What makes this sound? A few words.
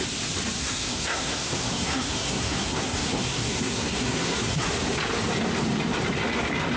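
steam train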